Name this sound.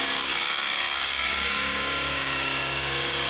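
electric knife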